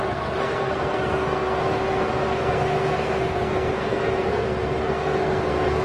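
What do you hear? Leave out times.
JCB 3DX backhoe loader's diesel engine running under load as the loader works the mud.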